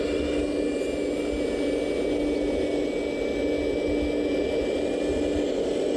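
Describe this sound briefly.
Hydraulic pump of a radio-controlled model Liebherr 970 SME excavator, running with a steady whir while the machine digs and loads. A thin high whine above it steps up and down in pitch a few times as the work changes.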